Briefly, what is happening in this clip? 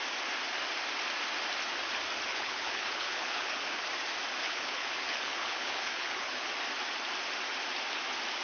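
Heavy rain pouring steadily onto standing floodwater, a constant even hiss without letup.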